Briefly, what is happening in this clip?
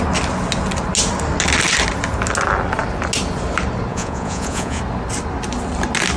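Acrylic paint marker tips scratching across a canvas panel in continuous strokes.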